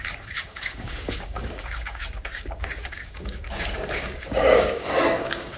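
Raccoon chewing an apple: faint crunching and clicking bites, with a short louder noise about four and a half seconds in.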